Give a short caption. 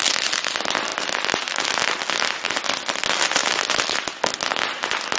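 Several ground firework fountains spraying sparks, giving a dense, rapid crackling with no break.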